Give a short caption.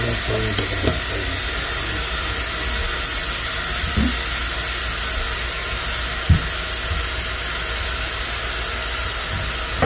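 A steady high hiss runs throughout, with scattered knocks of a knife on a wooden cutting board as potatoes and onion are cut.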